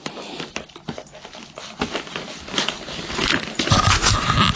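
Husky licking a hot dog: a run of small wet licking and smacking clicks that grows busier and louder from about three and a half seconds in.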